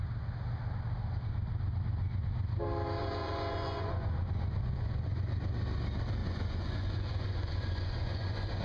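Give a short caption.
Freight train passing: a diesel locomotive's low rumble.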